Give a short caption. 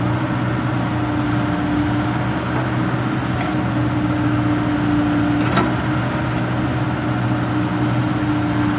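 Komatsu PC60-8 excavator's 3.2 L four-cylinder diesel running steadily while the boom and bucket are worked, with a tone that wavers in pitch over the engine hum.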